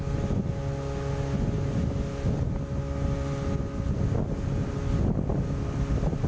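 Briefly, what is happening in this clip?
Speedboat's outboard motor running at a steady cruising speed, a constant engine drone, with wind buffeting the microphone.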